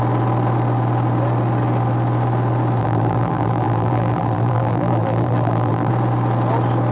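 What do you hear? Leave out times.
Piston engine and propeller of a single-engine light aircraft running with a steady drone, heard from inside the cockpit.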